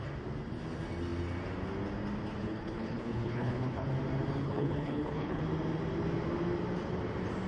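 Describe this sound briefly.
London Underground Bakerloo line train accelerating.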